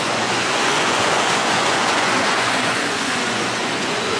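Sea waves washing in, a steady rush that swells about a second in and slowly eases off.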